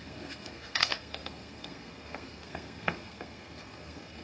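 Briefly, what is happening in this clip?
Light clicks and taps of small RC crawler parts and tools being handled during assembly.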